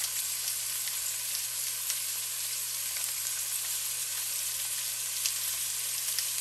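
Diced chicken breast frying in a little oil with sautéed onion, garlic and celery in a stainless steel pot. It makes a steady sizzling hiss with small scattered pops.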